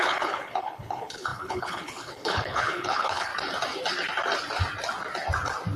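Indistinct murmur of spectators talking in a gymnasium, with a few dull low thumps.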